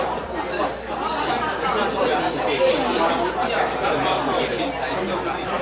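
Indistinct chatter of many people talking at once in a meeting room, with no single voice standing out.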